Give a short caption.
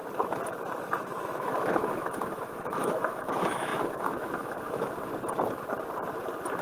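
Suzuki Burgman scooter riding over a loose gravel road: a steady low running sound of engine and tyres on the gravel, with scattered small ticks.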